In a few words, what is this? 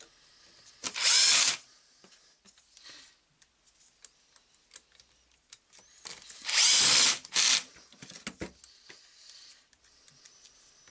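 cordless drill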